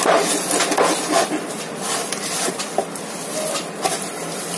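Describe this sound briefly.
Hands kneading crumbly, half-mixed pizza dough in a plastic bowl.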